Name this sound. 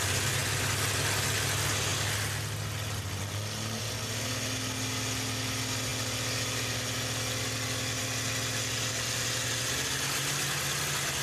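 truck engine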